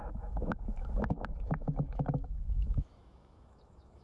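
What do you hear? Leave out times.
Water sloshing and knocking against a submerged camera as a rainbow trout is released from a landing net: a muffled low rumble with many sharp knocks.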